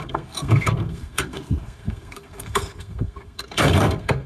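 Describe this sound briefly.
Clanks, knocks and scraping as the mortar's tube and baseplate are worked on in the dirt by hand.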